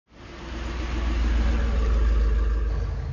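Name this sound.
rumble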